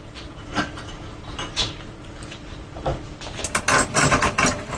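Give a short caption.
Hand ratchet clicking rapidly as it turns a bolt on a front brake caliper.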